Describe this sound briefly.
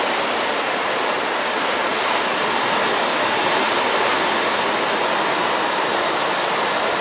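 Steady noise of rough surf breaking on a sandy beach in a stormy sea, with wind.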